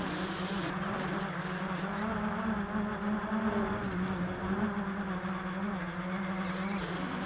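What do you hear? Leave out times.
Multirotor drone's motors and propellers buzzing steadily, the pitch wavering slightly as it holds its flight.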